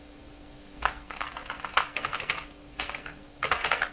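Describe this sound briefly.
Computer keyboard typing: keystrokes in short irregular clusters with pauses between, over a faint steady hum.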